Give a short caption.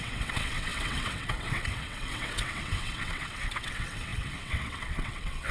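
Mountain bike riding over a dirt trail and gravel track: the steady noise of the tyres rolling and the bike rattling, with irregular low knocks as it goes over bumps.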